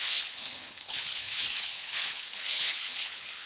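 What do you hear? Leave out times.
Paper and packaging rustling and crinkling in repeated swells as presents are pulled out of a cardboard box.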